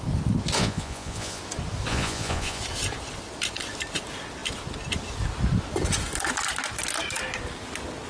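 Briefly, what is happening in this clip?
Hand trowel digging into stony garden soil, with hands pressing the soil down.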